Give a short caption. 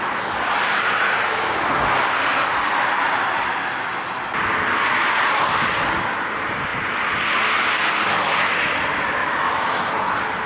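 Highway traffic going by.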